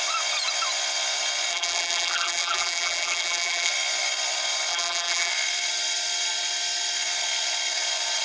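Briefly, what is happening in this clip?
Nichols milling machine running steadily as an end mill takes a facing pass across brazed-in silicone bronze, the table fed by hand crank.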